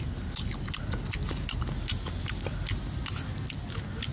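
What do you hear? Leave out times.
A person eating cooked fish with their fingers. It is a run of sharp, irregular wet mouth clicks and smacks as they chew and suck the flesh off the fish bones.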